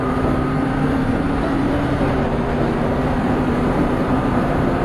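Wind rush on the rider's microphone over the Honda CB1000R's inline-four engine, running steadily as the motorcycle speeds up at highway speed.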